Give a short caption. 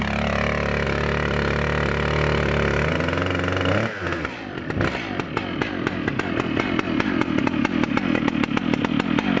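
Stihl gas chainsaw engine running at high revs.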